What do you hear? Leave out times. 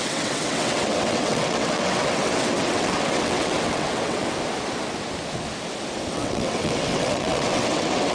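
Ocean surf breaking and washing up a sandy beach.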